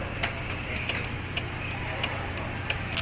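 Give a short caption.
Honda Click's hazard lights flashing, their flasher relay giving light, sharp ticking clicks over a low steady hum.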